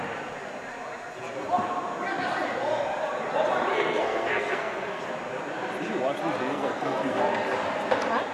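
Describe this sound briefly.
Indistinct voices of players and spectators calling and chattering, echoing in a gymnasium, with scattered knocks of sticks and ball on the hardwood floor.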